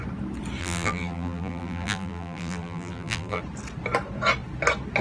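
Close-up eating sounds of pancit canton noodles being slurped and chewed, with a soft slurp about a second in and a run of short wet mouth smacks in the second half.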